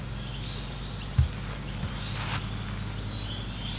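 Outdoor background of birds chirping faintly over a steady low hum, with one dull low thump about one and a half seconds in.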